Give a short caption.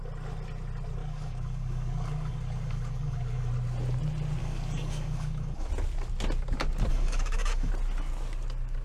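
Boat outboard motor running at low throttle while the aluminum boat is eased in to a rocky shore.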